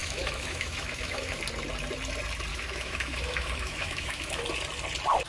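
Steady running and trickling water from a garden pond. A single short, sharp chirp-like sound about five seconds in is the loudest moment.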